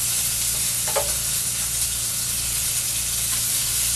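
Salmon fillets searing in a hot pan: a steady, even sizzle.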